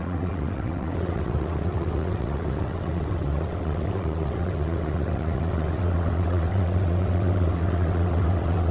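Diesel engine of an inland motor cargo ship running with a steady low hum that grows slowly louder.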